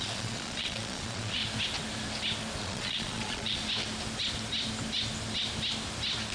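A bird chirping over and over in short, high chirps, a few a second, over a steady low hum.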